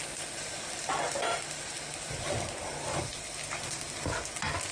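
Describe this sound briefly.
Egg noodles and scrambled egg sizzling in a hot nonstick frying pan while a cooking spoon stirs and tosses them, with irregular clicks and scrapes of the spoon against the pan over a steady sizzle.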